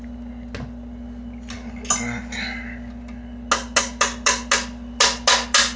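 Boiled potato being grated on a metal box grater: a quick run of rasping strokes about four a second, starting nearly three and a half seconds in, after a few lighter scrapes and a click.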